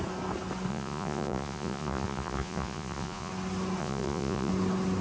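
Outboard motor running at a steady pitch as an aluminium Quintrex boat travels across choppy water, with scattered knocks of the hull meeting the waves.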